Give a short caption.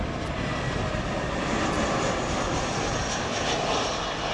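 Airbus A321 jet airliner flying low overhead on final approach with its gear down. Its engine noise is steady and loud.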